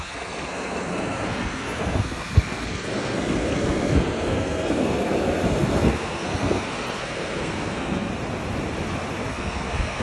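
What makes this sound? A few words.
ocean waves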